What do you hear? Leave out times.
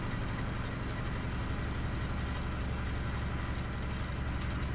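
Diesel engine of an International ProStar semi truck running steadily under way, heard from inside the cab with road noise.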